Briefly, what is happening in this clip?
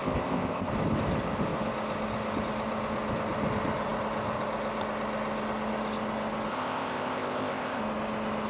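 Volvo truck's diesel engine running steadily at idle while its loader crane works, swelling louder a few times.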